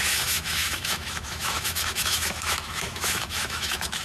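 Paper and cardstock of a handmade junk journal rubbing and rustling under the hands as a picture card is slid against the pages toward its pocket, with light scrapes and small taps throughout.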